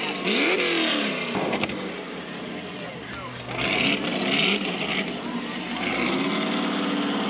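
Ford Mustang's engine revving in rising blips after a burnout, then held at steady revs near the end.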